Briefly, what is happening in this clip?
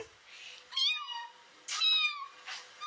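A cat meowing over and over from inside a wire cage.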